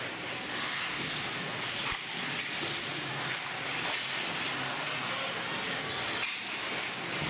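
Ice hockey play on a rink: a steady hiss of skate blades scraping the ice, with one sharp knock about two seconds in.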